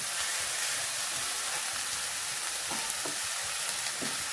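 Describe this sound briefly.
Sliced bell peppers and onions sizzling in a lightly oiled stainless steel frying pan, with a wooden spatula scraping and tapping against the pan as they are stirred.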